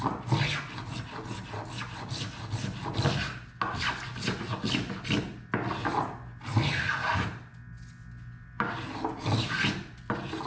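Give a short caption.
Spokeshave cutting shavings from the curved edge of pine boards in a series of short, rasping strokes.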